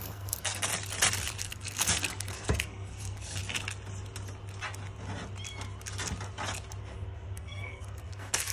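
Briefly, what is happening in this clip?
A kitten scrabbling and pouncing among plastic-wrapped packages: irregular crinkling and rustling of plastic film, in clusters, over a low steady hum.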